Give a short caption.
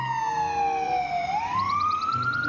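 Ambulance siren wailing.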